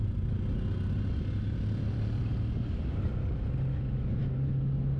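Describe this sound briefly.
UTV engine running steadily as the side-by-side drives a dirt trail, with wind and rough-road noise.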